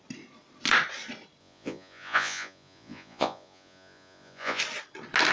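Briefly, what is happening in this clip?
Kitchen knife cutting peeled potatoes into quarters and knocking on a plastic cutting board: about seven sharp chops at uneven intervals.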